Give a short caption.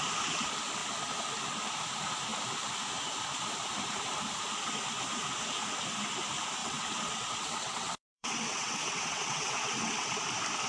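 A stream running steadily over rocks, an even rush of water.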